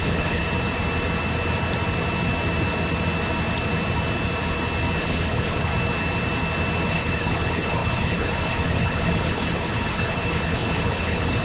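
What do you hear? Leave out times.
Steady hiss with a constant high-pitched whine, unchanging throughout.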